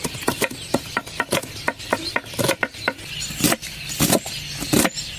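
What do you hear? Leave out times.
Kitchen knives chopping onion on a wooden cutting board: quick, uneven knocks of the blades against the board.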